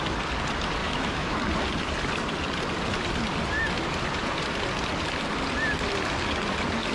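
Steady rush of flowing stream water, with faint crowd voices under it. Two short high chirps come about halfway through and again a couple of seconds later.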